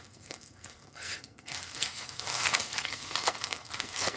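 Clear plastic bag crinkling and rustling as a pad of scrapbook paper is slid and handled in it, loudest about two to three seconds in.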